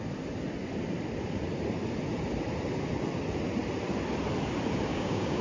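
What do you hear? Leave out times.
Ocean surf breaking and washing up a sand beach in a steady rush, with wind on the microphone.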